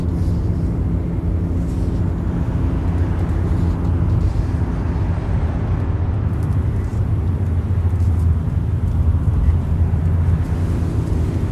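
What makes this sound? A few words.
car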